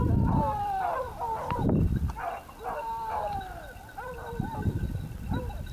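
A pack of hunting hounds baying, several long falling calls overlapping one another, the hounds giving voice as they push a wild boar through the scrub. A single sharp knock about one and a half seconds in.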